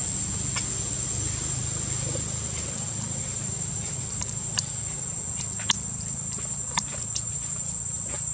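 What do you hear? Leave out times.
Steady high-pitched insect drone over a low, continuous rumble like distant traffic.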